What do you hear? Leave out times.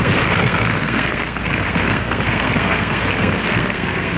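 Dry brush burning in a small spot fire.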